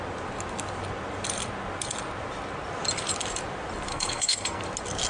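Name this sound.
flaring tool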